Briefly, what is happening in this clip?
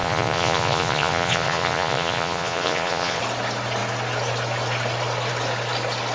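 Water trickling and splashing as a running Dutch bucket hydroponic system feeds its buckets from drip lines and drains through the shared drain pipe, steady throughout with a low hum underneath.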